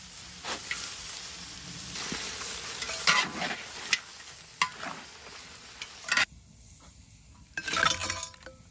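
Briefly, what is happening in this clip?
Blue crabs sizzling in a large steel wok, stirred and tossed with a metal spatula that scrapes and clanks against the pan.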